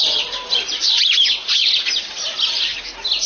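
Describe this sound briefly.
Farmyard ambience: chickens clucking now and then over a constant chatter of high-pitched chirping.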